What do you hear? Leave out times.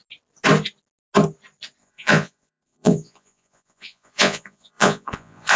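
Kitchen knife chopping okra pods on a plastic cutting board.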